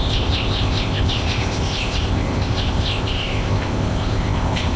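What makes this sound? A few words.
bird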